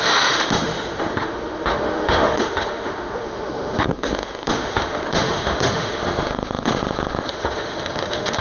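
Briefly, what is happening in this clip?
Aerial fireworks shells bursting in a rapid, irregular series of bangs and booms.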